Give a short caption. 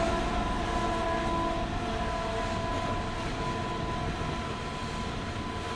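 Coal train passing.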